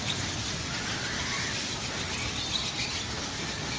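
Steady low rumble of a children's track ride running along its metal rail, under a general indoor arcade din.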